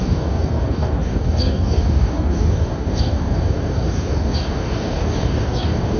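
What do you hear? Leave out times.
Low, steady rumble of an R62A subway train approaching along an elevated steel structure, still at a distance.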